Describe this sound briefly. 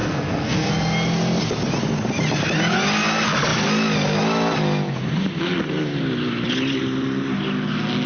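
Subaru Impreza rally car's flat-four engine revving hard as it is driven through a tight circuit, its pitch climbing and falling repeatedly with gear changes and corners.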